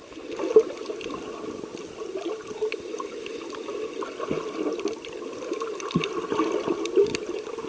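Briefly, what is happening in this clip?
Water heard underwater: a muffled, gurgling wash that swells and fades irregularly, with faint scattered ticks.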